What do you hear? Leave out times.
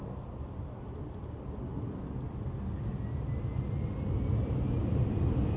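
Boeing 747-400F jet engines rumbling on the landing rollout.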